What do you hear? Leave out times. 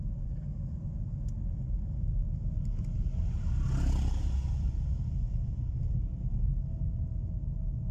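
Car engine and tyre rumble heard from inside the cabin while driving slowly along a paved road, steady throughout.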